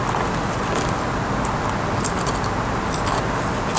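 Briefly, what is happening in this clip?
Steady hiss with a scattered handful of sharp taps and clicks.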